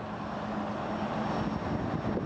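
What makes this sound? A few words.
lorry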